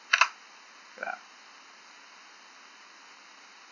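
A quick couple of computer keyboard keystrokes about half a second in, typing a value into a settings field; faint room tone follows.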